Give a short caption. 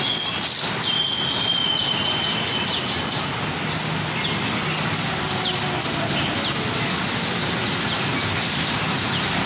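Outdoor background noise, a steady low rumble, with a few short high bird chirps.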